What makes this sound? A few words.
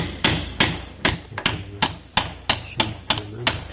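hammer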